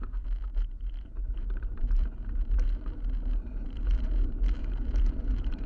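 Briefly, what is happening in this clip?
Heavy wind buffeting and low road rumble on a bicycle-mounted camera's microphone while riding in city traffic, with scattered small clicks and rattles.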